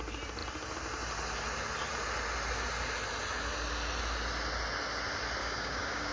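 Steady static hiss from the iHome IBT210 clock radio's FM tuner, played through its speaker while it is tuned between stations.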